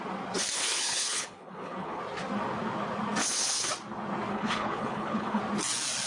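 Electric arc welder tack-welding steel chassis tubing: three short bursts of arc hiss, each under a second, about two and a half seconds apart.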